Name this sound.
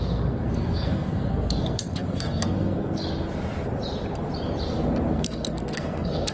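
brake parts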